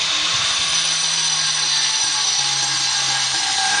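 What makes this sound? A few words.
angle grinder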